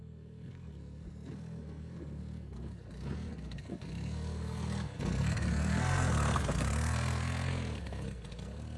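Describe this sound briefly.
A vehicle engine running and revving.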